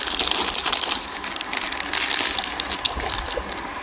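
Foil-lined plastic biscuit wrapper crinkling and rustling as hands pull it open and handle it. It is loudest in the first two and a half seconds and quieter after about three seconds.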